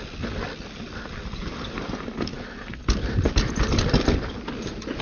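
Mountain bike descending a dirt trail: tyre rumble with the chain and frame rattling over roots and rocks. About three seconds in comes a hard knock, as from landing a small drop, and the rattling gets louder after it.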